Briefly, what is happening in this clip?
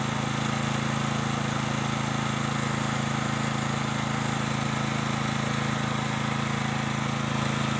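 Fort FTG7700E petrol generator's 13.5 hp engine running steadily at a constant speed, a loud even hum.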